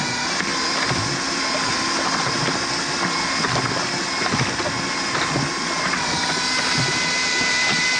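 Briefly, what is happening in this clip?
Cordless 18-volt drill used as an improvised electric outboard, its motor whining steadily as it spins the propeller at speed, with water rushing and splashing along the inflatable tender's hull. The whine shifts slightly in pitch a couple of times.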